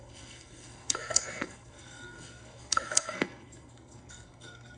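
Wooden useless box run through two cycles about two seconds apart: each time the toggle switch clicks and its small motor whirs briefly as the arm comes out to flip the switch back, ending in more clicks.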